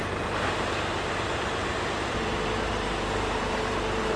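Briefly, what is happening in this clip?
Turbocharged diesel engine of an International Harvester tractor running steadily as the tractor pulls slowly out, freshly fitted with a new turbocharger.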